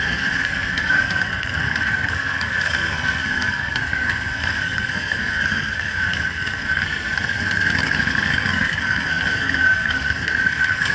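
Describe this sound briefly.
Cruiser motorcycle engines running in slow city traffic.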